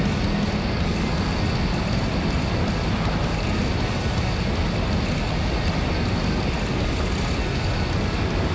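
Motorcycle running at speed on a race track, its engine note steady under a loud, even rush of wind noise.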